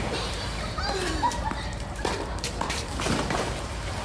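A tennis ball struck hard by a racket, one sharp pop a little over two seconds in, followed by a couple of fainter knocks of shots or bounces.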